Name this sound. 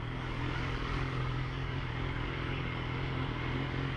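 motorcycle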